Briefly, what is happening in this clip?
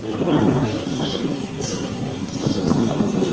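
Birds chirping and calling.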